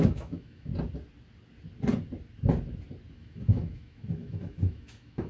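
Screwdriver working the mounting screws of a ceiling light fixture: irregular light clicks and knocks, about one or two a second, as the tool and fixture are handled.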